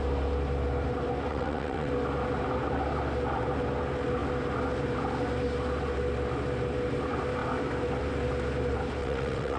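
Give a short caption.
Skid-steer loader running steadily under load, with a constant whine over a low engine drone, as its bucket scrapes manure along a barn alley.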